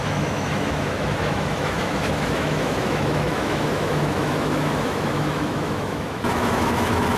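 Walt Disney World monorail train running past overhead on its beam: a steady electric hum and rolling noise. Near the end it cuts off suddenly into the louder, steady engine and wind noise of a boat on open water.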